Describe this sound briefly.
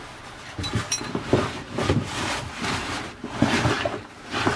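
Caving bag and caver's suit scraping and rubbing against the rock as a caver squeezes through a tight passage, in irregular bursts of scraping and shuffling.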